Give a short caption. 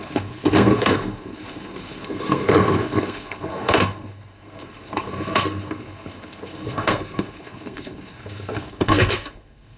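A plastic salad spinner holding water and laundry being twisted back and forth by hand as a makeshift rinse cycle.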